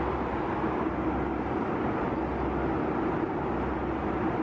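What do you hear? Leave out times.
Steady in-flight cabin noise of a Boeing 757-200: a constant rush of airflow and engine noise with a low rumble.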